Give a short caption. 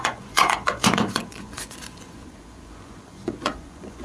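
Hands opening plastic slime packaging.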